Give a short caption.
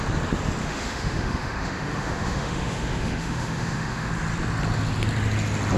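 Small propeller plane flying low overhead.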